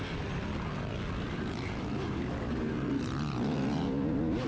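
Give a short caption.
Yamaha 250cc two-stroke motocross bike engine being ridden hard, revving up and dropping back again and again as the rider works the throttle and shifts through the track.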